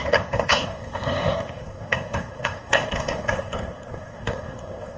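Scattered sharp plastic clicks and taps from an action camera's clear housing being handled and fitted onto a clamp mount, several quick ones about a second in, then a few more spread out.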